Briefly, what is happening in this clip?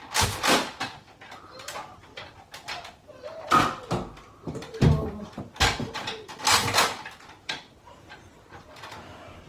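Plastic Nerf dart blaster being primed and fired again and again.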